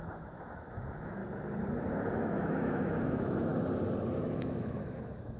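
Pickup truck engine driving past close by, growing louder about one and a half seconds in and fading again near the end.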